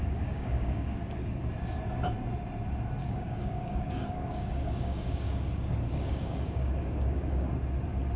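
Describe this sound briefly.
Steady rumble of a moving passenger train heard from inside the carriage, with a steady hum over it and scattered clicks.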